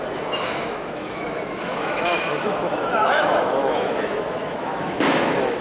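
Indistinct voices echoing in a large hall, with one sharp metallic clank of the loaded barbell and its iron plates near the end.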